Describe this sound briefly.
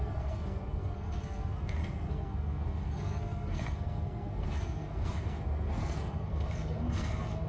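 Interior ride noise of a New Flyer Xcelsior XD40 city bus under way: the Cummins ISL9 diesel and road noise make a steady low drone, with frequent clicks, rattles and creaks from the cabin fittings.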